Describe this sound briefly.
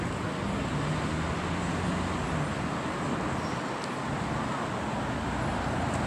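Slow-moving city street traffic, with car engines running at low speed.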